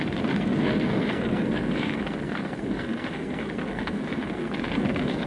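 Steady rumbling, crackling noise of a dubbed battle soundtrack, without any single distinct blast.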